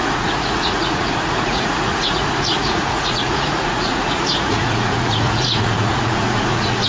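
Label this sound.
river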